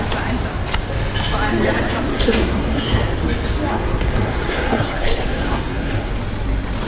Eingangshalle zu einem Kino Center, Hintergrundsmuzak, Werbeankündigungen, Warteschlange an der Kasse, Ticket- Kommunikationen
soundmap nrw: social ambiences/ listen to the people - in & outdoor nearfield recordings
24 January 2009, ~17:00